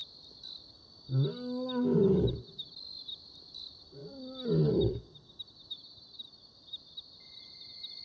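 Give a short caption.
Male lion calling.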